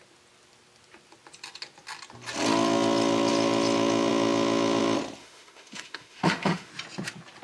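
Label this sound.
desoldering gun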